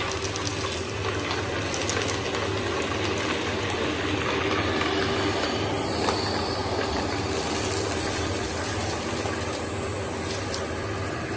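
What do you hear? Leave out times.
TECBOT M1 robot vacuum running in dry cleaning mode: a steady whir and hiss from its suction fan and brushes.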